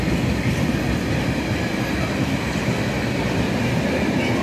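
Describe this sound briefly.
Freight train of tank wagons rolling past on the track: a steady rumble and clatter of wheels over the rails, with a thin wheel squeal.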